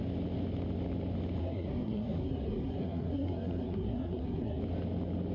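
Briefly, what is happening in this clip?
Small piston helicopter's engine and rotor drone heard from inside the cabin, loud and steady.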